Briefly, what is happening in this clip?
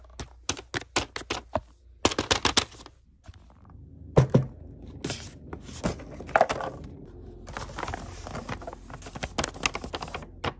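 A homemade paper blind bag being handled, its paper crinkling and rustling in quick, irregular crackles with a few short pauses.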